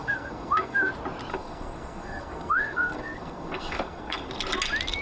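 A string of short whistled notes swooping up and down, ending in a longer rising whistle. A few sharp metallic clicks about four to five seconds in as the lock on the box van's rear roller shutter door is worked.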